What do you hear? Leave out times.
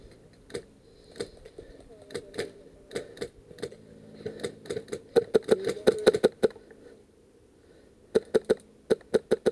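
Airsoft electric rifle, a VFC SCAR-L, firing strings of quick single shots.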